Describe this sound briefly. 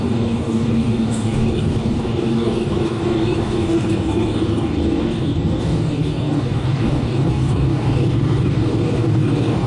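The Mercedes-Benz OM906 LA six-cylinder turbo diesel of a 2003 Mercedes-Benz O530 Citaro city bus, heard from near the engine, pulling away and running steadily under load through its ZF automatic gearbox. Over the engine note runs a whine that rises and falls in pitch, from a differential that is loud on this bus.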